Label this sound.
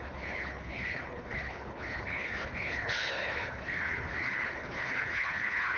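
bird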